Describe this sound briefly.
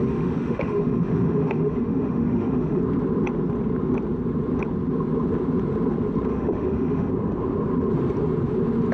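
Steady wind rush and road rumble from a road bicycle riding in a race, with scattered sharp clicks throughout and a faint steady hum.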